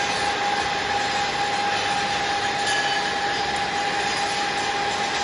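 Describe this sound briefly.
Heavy engine lathes turning large steel electric-motor shafts.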